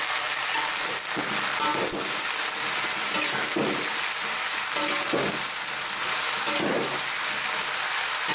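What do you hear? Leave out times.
Chunks of angled luffa sizzling in an aluminium wok, stirred and scraped by a metal spatula, with a steady frying hiss and frequent short scrapes against the pan.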